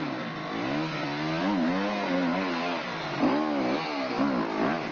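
Enduro dirt bike engine revved up and down over and over, its pitch rising and falling every half second or so, under load as the bike is ridden and pushed up a steep, muddy climb.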